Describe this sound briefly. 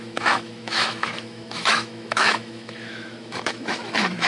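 A white plastic scraper rasps thick algae off the plastic mesh screen of an algae turf scrubber in a long run of short, repeated strokes.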